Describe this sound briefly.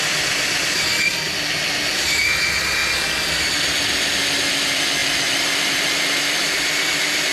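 Cordless drill running steadily with a spot-weld drill bit, cutting out the tack weld on the bolt that holds the exhaust baffle.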